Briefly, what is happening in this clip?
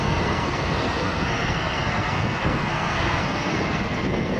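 Steady jet airliner noise, a dense rush with a faint steady whine.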